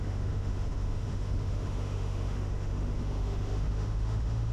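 Loud, steady wind noise and the drone of a 2015 BMW R1200RT's boxer-twin engine, picked up by a microphone inside a motorcycle helmet while riding. Near the end the engine note starts to rise as the bike gathers speed.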